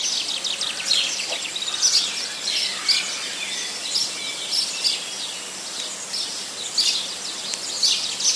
Trento, Villamontagna - Sunrise on my balcony
Villamontagna Trentino, Italy